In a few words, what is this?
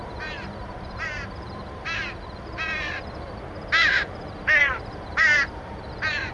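crow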